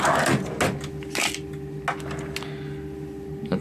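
A few scattered clicks and taps from fingers working a bus's on-board ticketing terminal, over the bus's steady low hum.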